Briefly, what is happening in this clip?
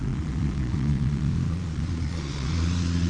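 A motor engine running close by.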